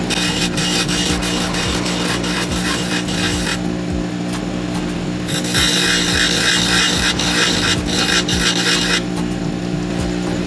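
Lotus 6-inch bench grinder humming steadily while a steel chisel is pressed against its 60-grit wheel: a gritty hiss in two passes of about four seconds each, the second louder. The grinding stops about eight and a half seconds in and the motor keeps running.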